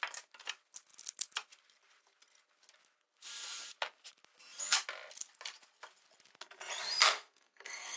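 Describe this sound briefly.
Cordless drill-driver driving screws into multiplex plywood in a run of short bursts, each a brief high motor whine.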